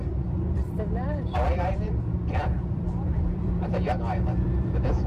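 Steady low drone of a tour bus engine heard from inside the cabin while driving, with indistinct voices over it.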